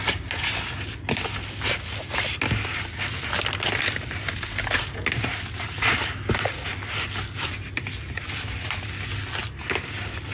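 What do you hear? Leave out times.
Rubber-gloved hands kneading raw beef mince in a plastic bowl: irregular wet squelches, squishes and crackles with occasional knocks against the bowl.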